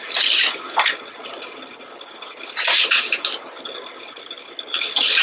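Pages of a thick hardcover photo book being turned by hand: three soft paper swishes, the loudest near the middle.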